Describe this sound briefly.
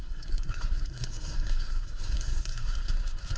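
Mountain bike ridden fast downhill over rough ground: tyres rolling over dirt and rocks and the bike rattling and knocking over bumps, under heavy wind rumble on the action camera's microphone.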